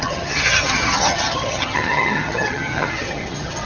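A rooster crowing, a drawn-out call of about two seconds, over the faint sound of a ladle stirring curry in a metal pan.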